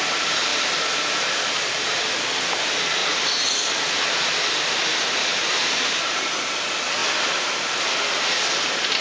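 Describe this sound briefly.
Steady din of a large, busy hall with machinery running, a faint thin whine coming and going over it.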